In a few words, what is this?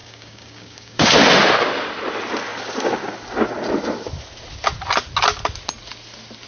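gun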